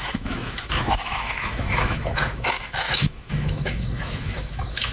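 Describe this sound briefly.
Chimpanzee biting and chewing on a mini watermelon's flesh and rind, in short, irregular bursts of eating noise.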